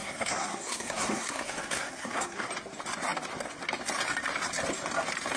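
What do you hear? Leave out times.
Horse-drawn potato planter rattling steadily as it is pulled along: its cup elevator chain and metal parts clatter, with many small knocks as seed potatoes are lifted from the hopper.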